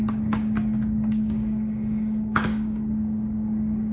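Tarot cards being handled: a run of light clicks and snaps as cards are drawn and flipped, then one louder snap about two and a half seconds in. A steady low hum runs underneath.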